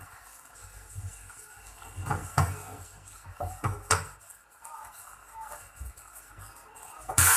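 Wooden spoon stirring diced onion and chicken in a metal saucepan, with scattered light knocks and scrapes against the pan. About seven seconds in, a louder steady sizzle of the food frying in oil and butter sets in.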